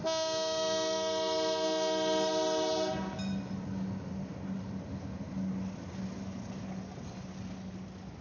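Arkansas & Missouri Railroad diesel locomotive sounding one long multi-note horn blast of about three seconds for the road crossing. Then the steady drone of its diesel engine and the rumble of the freight train rolling past, slowly fading as the hopper cars go by.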